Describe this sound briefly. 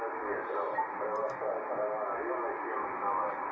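Single-sideband voice on the amateur HF band heard through a receiver's speaker: a distant station talking, thin and muffled, over steady band hiss.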